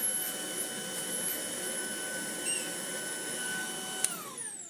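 Tineco A10 Hero cordless stick vacuum running with its manual filter-cleaning tool fitted, drawing the dust off a filter as it is turned by hand: a steady whine over a rough hiss. About four seconds in there is a click as it is switched off, and the motor winds down with a falling whine.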